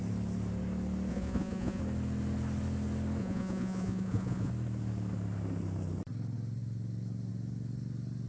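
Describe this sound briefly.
Dirt bike engine held on the throttle through wheelies.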